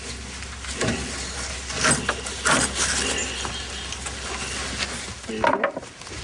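Rope and leather harness being handled and tied off at a horse cart's shaft: scattered rubbing and rustling, with one short, louder noise about five seconds in.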